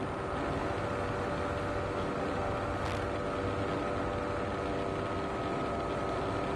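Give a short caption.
Electric motor and propeller of a small RC airplane running steadily under power, a constant whine of several tones over rushing air.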